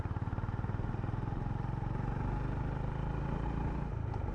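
Honda motorcycle engine under way, heard from the rider's seat. It chugs at low revs with distinct firing pulses, then picks up into a steadier, rising note from about two seconds in, with a brief dip near the end.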